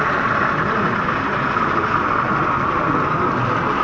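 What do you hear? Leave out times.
Steady hubbub of a busy exhibition hall: indistinct visitor chatter over constant background noise.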